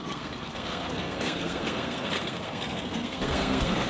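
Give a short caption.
Small gasoline engine of a kid-size mini tractor running as it drives along a dirt track towing a steel plow frame.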